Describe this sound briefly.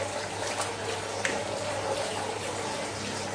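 Wet slime full of small foam beads squeezed and kneaded by hand in a glass bowl with liquid at the bottom: continuous wet squishing and squelching with small crackles.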